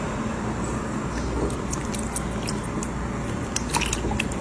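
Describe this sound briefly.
A spatula stirring a pot of rice, potatoes and pork chops in watery broth.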